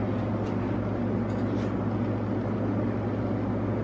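Steady low mechanical hum with an even hiss over it, unchanging throughout, as from a kitchen fan or motor running.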